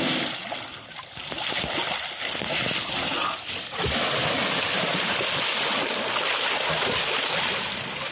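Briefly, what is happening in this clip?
Water sloshing and splashing as an Asian elephant wades about in a muddy pond, an uneven rushing noise that swells and fades.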